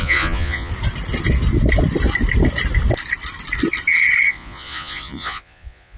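Small loose metal parts rattling and clinking unevenly, over a heavy low rumble in the first half. The sound cuts off abruptly about five seconds in.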